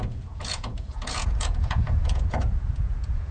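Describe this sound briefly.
Extendable ratchet clicking in repeated strokes as it is worked on a rusty 18 mm truck-bed bolt.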